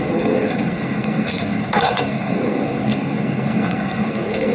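Metal spoon and fork clinking and scraping against a ceramic bowl while eating: a few light clicks, with one sharper, ringing clink about two seconds in.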